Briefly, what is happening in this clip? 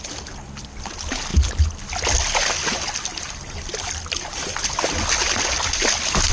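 A hooked shark thrashing at the surface beside a kayak.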